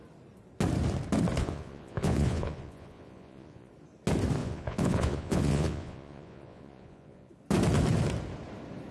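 Aerial firework shells bursting: a run of three sharp bangs about half a second in, three more around the middle, and one single loudest bang near the end, each rolling away in a long echo.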